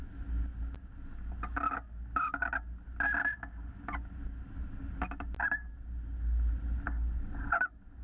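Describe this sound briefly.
Airflow buffeting a hang glider's wing-mounted camera microphone in flight: a steady low wind rumble with many irregular rattling clicks over it.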